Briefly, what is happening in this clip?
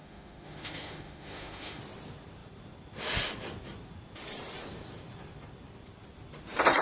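A small bell jingling in six short bursts as a cat grapples and bunny-kicks its toy.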